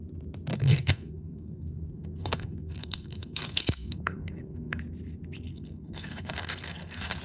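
Plastic wrapper of an L.O.L. Surprise toy ball being torn and crinkled open by hand, with sharp clicks of handling the small plastic capsule inside. There are loud bursts of tearing about half a second in and again near the end, then the sound cuts off suddenly.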